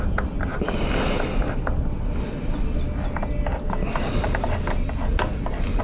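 Scattered light clicks and knocks of hand tools and metal parts being handled during mechanical work, with one sharper knock near the end.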